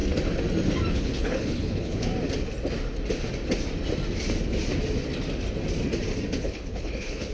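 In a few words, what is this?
train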